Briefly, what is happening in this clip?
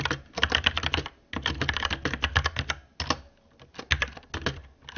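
Typing on a Velocifire TKL02WS wireless mechanical keyboard with Outemu Brown tactile switches: quick runs of keystrokes broken by short pauses.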